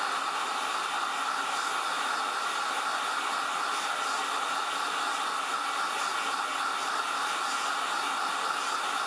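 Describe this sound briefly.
Electric heat gun running steadily, a loud rush of hot air with a steady whine in it, blowing on heat-shrink tubing to shrink it down.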